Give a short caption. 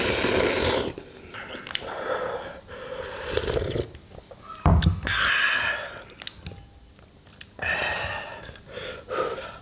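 A man eating noodles in broth: repeated slurping and chewing.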